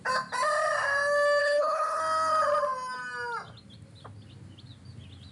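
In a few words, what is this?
rooster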